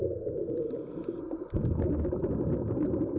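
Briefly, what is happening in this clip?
Muffled underwater sound through a camera housing: a scuba diver breathing through a regulator.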